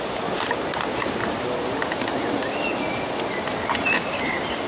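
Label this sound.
forest ambience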